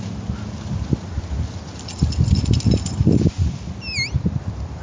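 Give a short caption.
Squeaking sounds made by a person's mouth to call dogs: short high chirps that sweep in pitch, coming in clusters, over irregular crunching steps on dry leaves and wood mulch.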